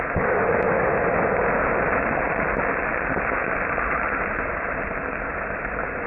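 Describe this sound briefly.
Rump steaks sizzling over a wood fire, with fat spitting and crackling.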